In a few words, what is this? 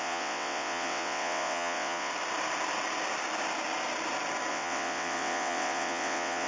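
truck engine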